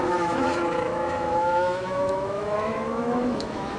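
Formula 1 car's turbocharged V6 engine at high revs in a race broadcast, its pitch slowly rising over the first couple of seconds and then easing off.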